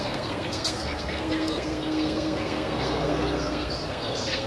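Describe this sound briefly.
Outdoor ambience with many small birds chirping throughout, over a steady background hiss.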